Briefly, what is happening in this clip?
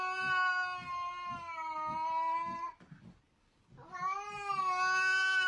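A gray-and-white cat yowling in two long, drawn-out calls.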